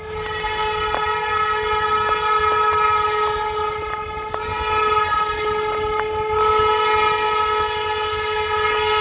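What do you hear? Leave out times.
Air horn of an EMD SD40 diesel locomotive sounding long blasts as it approaches a road crossing: a chord of several notes held nearly without a break.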